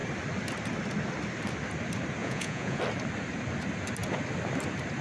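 Shock-corded tent pole sections clicking together as they are unfolded and joined, several sharp clicks with the loudest about three seconds in, over a steady rushing background noise.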